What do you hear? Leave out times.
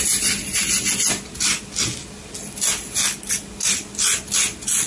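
Plastic fine-tooth comb scratching across a short-haired scalp thick with dandruff, loosening the flakes.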